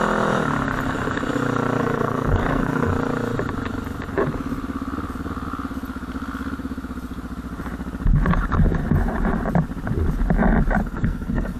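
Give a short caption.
Sport quad's engine being ridden.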